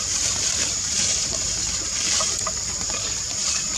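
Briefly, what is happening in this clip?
Forest ambience.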